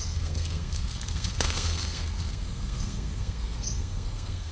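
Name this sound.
plastic bag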